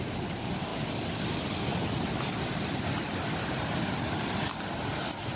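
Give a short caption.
Motorcycle engine running and revving.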